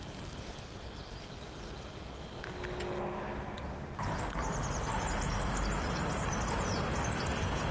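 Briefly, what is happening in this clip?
Outdoor ambience.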